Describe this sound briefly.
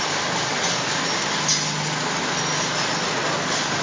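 Stainless-steel Z-type bucket elevator running: a steady mechanical din with light rattles and clicks from its chain and buckets.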